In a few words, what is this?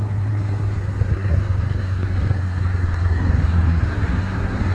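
utility vehicle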